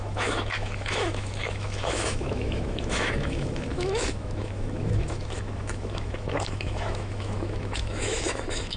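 Close-miked wet biting and chewing of soft braised meat, with smacking and sucking sounds, over a steady low hum.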